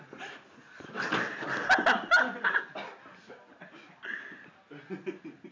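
Laughter, with a few loud bursts about two seconds in, then trailing off into quieter snickering.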